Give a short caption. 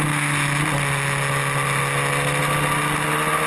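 Racing motorcycle engine heard from an onboard camera at high revs on track, its pitch stepping with gear changes.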